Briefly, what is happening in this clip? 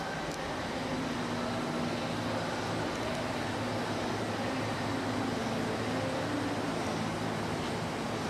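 Steady machine-shop background noise: a constant low hum and rumble of running machinery, with no distinct events.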